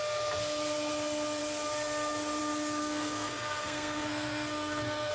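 Automatic tool change CNC router running: a steady whine from the spindle over a constant hiss.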